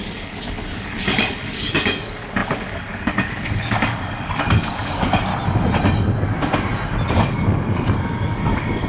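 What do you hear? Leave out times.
A single-car Tenryu Hamanako Railroad diesel railcar approaching and passing.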